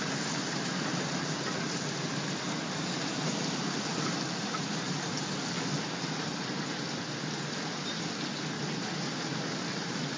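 Small hailstones and rain falling steadily onto a concrete patio and surrounding garden, a dense continuous hiss of impacts that eases slightly in its top end about halfway through.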